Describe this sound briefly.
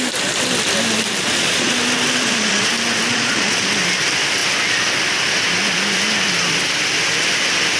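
Heavy rain pouring steadily onto a paved street and into puddles: a dense, even hiss.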